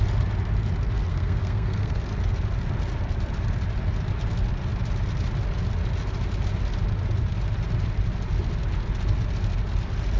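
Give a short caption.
Rain falling on a car's windscreen and body while driving on a wet road, heard from inside the cabin over a steady low rumble of the car and its tyres.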